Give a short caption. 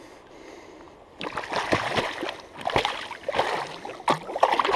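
Water splashing and sloshing as a hooked grilse, a young Atlantic salmon, thrashes in the shallows while being grabbed by hand.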